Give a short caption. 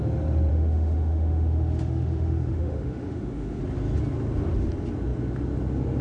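Iveco Crossway LE Euro 6 diesel bus idling at a stop, its engine running steadily.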